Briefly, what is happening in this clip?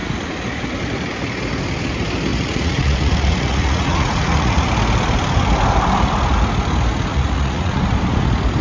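City street traffic.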